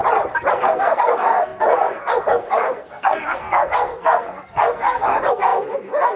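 A Rottweiler barking in a fast, unbroken string of sharp barks while lunging on its leash.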